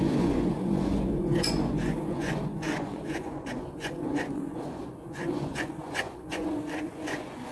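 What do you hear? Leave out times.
Scissors snipping through the wool-yarn fur of a crocheted toy dog.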